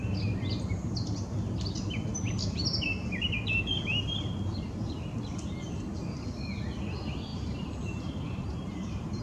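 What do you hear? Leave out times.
Common nightingale singing.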